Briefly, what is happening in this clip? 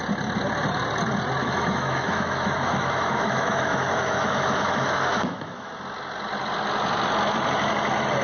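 Farm tractor engine running as the tractor pulls a parade float past at walking pace.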